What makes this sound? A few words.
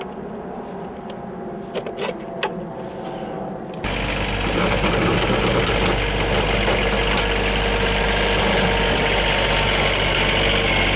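tractor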